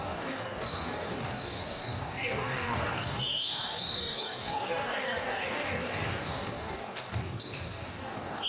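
Basketball game on a hardwood gym floor: sneakers squeaking in short high chirps, the ball bouncing on the court, and players' voices echoing in the large hall.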